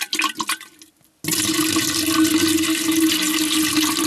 Pouring water from jug
drip, dripping, drop, drops, giessen, giesskanne, jug, kanne, liquid, por-out, pour, pouring, rain, raining, shower, splash, wasser, water, watering-can, wet